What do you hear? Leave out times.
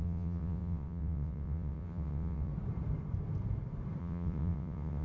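A car driving.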